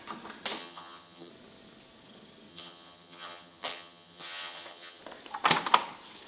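Irregular knocks and clatter of food and utensils being handled during vegetable preparation, with the loudest burst of clatter about five and a half seconds in.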